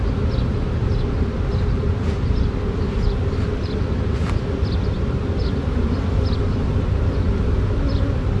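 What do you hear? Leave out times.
A swarm of honey bees buzzing steadily close to the microphone as the bees crawl across a board into a hive box.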